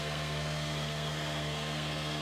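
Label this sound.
small engine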